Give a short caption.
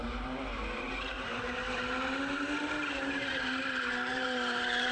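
Car engine held at high revs while the rear tyres spin and squeal in a drift, burning rubber. The engine note wavers up and down and the tyre screech grows.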